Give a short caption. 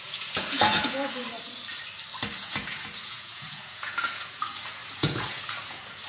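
Food sizzling steadily in a frying pan on a gas stove, with a stainless steel pot lid knocking and clanking a few times.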